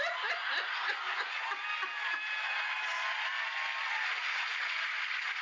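Theatre audience laughing and applauding after a stand-up comedian's punchline, starting suddenly and staying steady, with a woman laughing along close to the microphone.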